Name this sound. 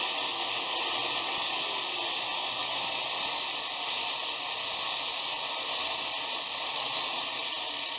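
angle grinder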